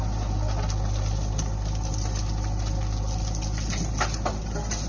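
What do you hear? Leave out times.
Steady drone of diesel engines from an idling tractor and a JCB backhoe loader.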